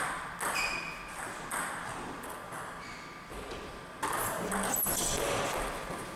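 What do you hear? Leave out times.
Table tennis rally: the celluloid ball clicks sharply off rubber rackets and the table.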